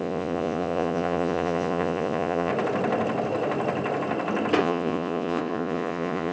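A drill press running, its oiled twist bit cutting a hole into a steel pipe: a steady mechanical whir and grind, with one short sharp click about two-thirds of the way through.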